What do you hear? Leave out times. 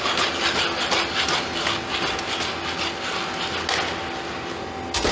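Boston Dynamics Spot quadruped robot working a door with its arm and walking through.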